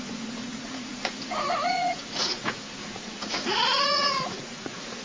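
A domestic cat meowing softly twice: a short meow about two seconds in, then a longer meow that rises and falls about four seconds in.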